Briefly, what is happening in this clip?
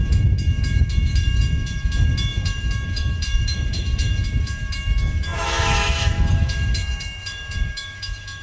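Mechanical railroad crossing bell ringing steadily as the crossing is active, while an approaching train's horn sounds three blasts.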